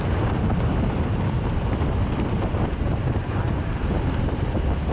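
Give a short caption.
Loud wind buffeting the microphone: a steady, heavy rumble with hiss and no distinct tones.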